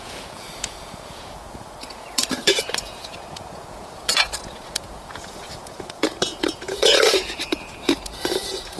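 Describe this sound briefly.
Metal camp cookware being handled: scattered clinks and knocks of a kettle, cups and a frying pan.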